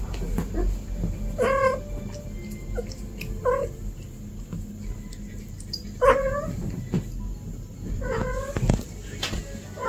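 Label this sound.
cat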